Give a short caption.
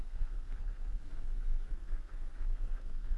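Wind buffeting the microphone of a camera riding along on a mountain bike on a dirt forest track, a steady low rumble. The bike rattles over the bumps.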